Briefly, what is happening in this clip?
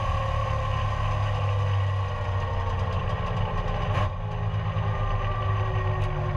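Chevrolet Camaro's engine and drivetrain heard from inside the cabin.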